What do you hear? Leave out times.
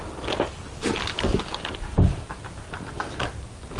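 Thin plastic wrap crinkling and crackling in irregular bursts as kittens paw at it, with scattered taps throughout.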